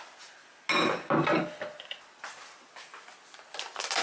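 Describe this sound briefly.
Kitchen handling sounds while an okonomiyaki is dressed: light clicks and squirts of squeeze bottles.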